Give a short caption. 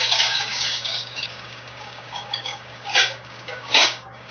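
Trading card packs and cards being handled: crinkling foil pack wrappers and rustling cards, broken by sharp clicks and taps.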